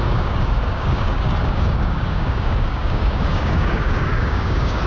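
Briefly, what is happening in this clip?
Car driving on the road: steady engine and tyre noise.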